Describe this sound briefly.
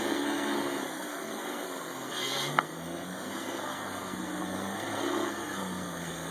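Mitsubishi Eclipse engine running as the car backs away, its note dipping and rising several times with the throttle.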